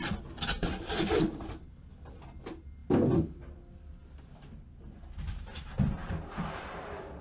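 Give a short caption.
A cardboard shipping case being opened and the shrink-wrapped boxes of trading cards inside slid out and stacked. The sounds are scraping and rubbing of cardboard and plastic wrap, and sharp knocks as boxes are set down.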